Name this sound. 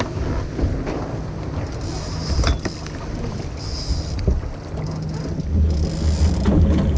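wind and water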